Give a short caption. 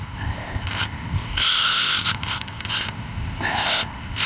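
Baitcasting reel's drag buzzing in stop-start spurts as a big fish, taken for a redtail catfish, pulls line off against a drag set about as tight as the line will bear.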